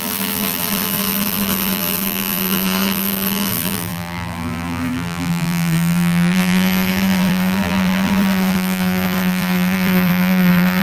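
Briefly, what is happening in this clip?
Turbocharged Cummins diesel engine of a Dodge Ram pickup running at high revs under load as it drags a pulling sled, with a high turbo whistle over the engine note.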